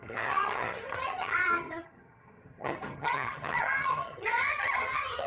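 Young children's voices: high-pitched, wordless chatter and vocalising in bursts, with a short lull about one and a half seconds in.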